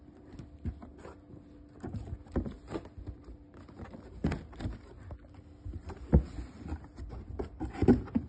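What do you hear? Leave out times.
A cardboard box being opened and unpacked by hand: crumpled corrugated-cardboard packing and plastic wrap rustling and crackling, with scattered knocks and taps as the box and its contents are handled.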